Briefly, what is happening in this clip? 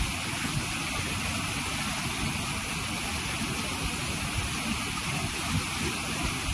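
Mountain stream water cascading over boulders in a small waterfall: a steady, even rush of falling water.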